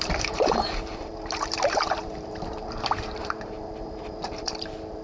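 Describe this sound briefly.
Short, irregular splashes and sloshes of water in an ice-fishing hole as a hand works in it, over a steady hum.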